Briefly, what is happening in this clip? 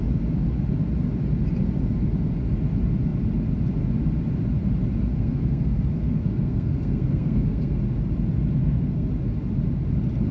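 Steady low rumble of a Boeing 737-800's CFM56 engines and airflow inside the passenger cabin, heard from a window seat beside the wing during the descent on approach.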